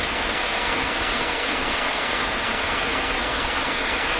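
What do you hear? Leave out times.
Case IH 8250 combine running steadily while harvesting wheat, a continuous even mechanical din.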